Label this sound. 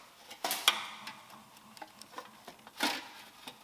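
cans and bottles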